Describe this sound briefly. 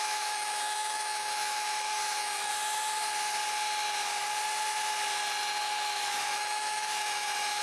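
Handheld electric belt sander switched on and running steadily with a high whine as it sands a cured Flex-Tec HV epoxy repair at the corner of a wooden window frame.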